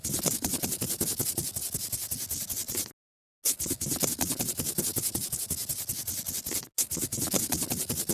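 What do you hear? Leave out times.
Scribbling sound of colouring on paper: fast, scratchy back-and-forth strokes.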